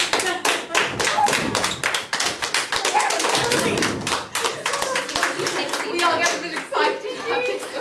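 A small group clapping their hands in dense, uneven applause, with voices calling out among the claps.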